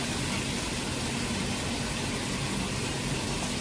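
Steady hiss of biryani masala frying in oil in a pan.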